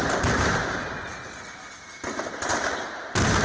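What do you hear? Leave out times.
Mascletà: a dense, rapid barrage of masclet firecrackers exploding.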